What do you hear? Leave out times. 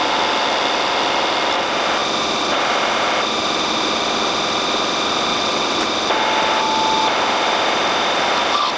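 Metal lathe running and cutting steel, the tool shearing off curling chips in a steady machining noise with a faint whine that comes and goes.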